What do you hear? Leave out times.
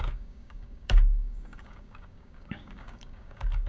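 Typing on a computer keyboard: quick runs of key clicks in a few bursts, with short pauses between them.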